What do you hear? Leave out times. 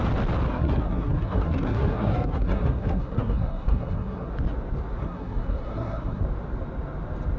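Gale-force wind, about 35 knots, buffeting the microphone over the rush of breaking waves and spray along a sailboat's hull.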